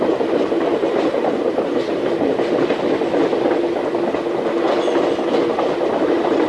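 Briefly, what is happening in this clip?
Train rolling along jointed track: wheels clicking over the rail joints over a steady running drone.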